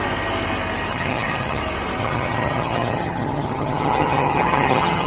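Snowmobile engine running under the rider, easing off just after the start and then speeding up again from about three and a half seconds in, the engine note rising.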